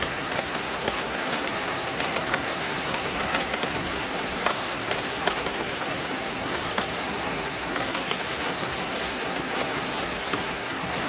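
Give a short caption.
Crumpled brown packing paper kept in motion by 43 prepared DC motors, making a dense, steady crackling rustle with many small crinkles and a few louder ones scattered throughout.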